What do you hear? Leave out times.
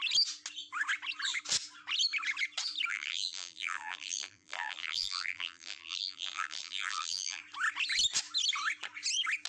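Male budgerigar chattering nonstop close to the microphone: a fast, unbroken jumble of chirps, squawks and clicks.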